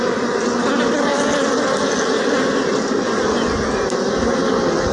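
Steady hum of a colony of Sicilian black honeybees swarming over an open brood frame, many bees buzzing together.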